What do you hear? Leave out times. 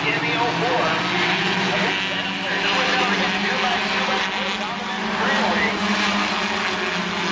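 Engines of a pack of four-cylinder stock cars running together at a steady, moderate speed under caution behind a pace truck, blending into one even drone that drifts gently in pitch. Voices can be heard over it.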